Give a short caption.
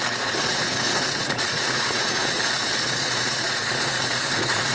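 Flux-core wire welder (Harbor Freight Chicago Electric 90-amp) arc crackling steadily and evenly while laying a continuous bead.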